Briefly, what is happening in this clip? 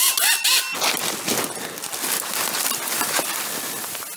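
An FPV racing drone caught in a tree.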